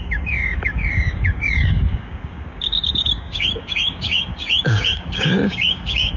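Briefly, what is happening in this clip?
Northern mockingbird singing from a perch.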